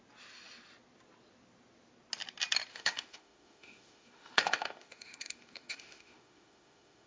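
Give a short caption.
Irregular small metallic clinks, taps and scrapes of screws and nuts being handled and tightened on an aluminium quadcopter frame.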